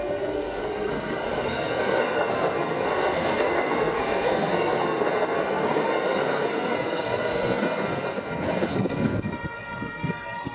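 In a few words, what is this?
train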